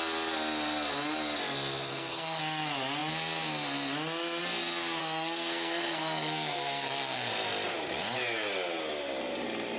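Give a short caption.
Petrol chainsaw cutting through a log wall, its engine pitch sagging and recovering again and again as the chain loads and clears in the cut.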